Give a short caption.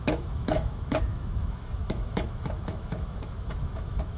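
Hard knocks and clicks as a 6x6 cedar post is worked into its post bracket.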